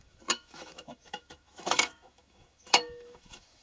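Sheet-metal kick plate over a car's ECU being worked loose and pulled off, with a few metal clanks and rattles. The loudest clank comes near the end and rings briefly.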